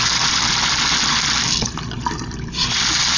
Sound effects > Objects / House appliances
Running Water
Water, Running, Liquid